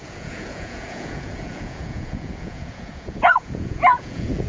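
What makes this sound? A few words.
dog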